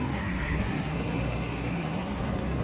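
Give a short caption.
A 9 hp rental kart engine running at race pace, its pitch wavering with the throttle.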